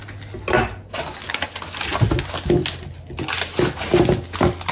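Cardboard packaging and paper being handled and rustled, in irregular scrapes and small knocks, with one sharp knock about a second in.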